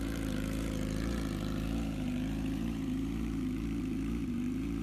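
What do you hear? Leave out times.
Yamaha YZF-R6 inline-four sportbike engine through an aftermarket SC-Project exhaust, started up: after a quieter low hum.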